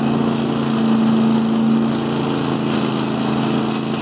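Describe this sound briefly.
Scag Giant Vac leaf vacuum's 18 hp Briggs & Stratton Vanguard V-twin engine running steadily at working speed, its fan drawing leaves up through the large intake hose.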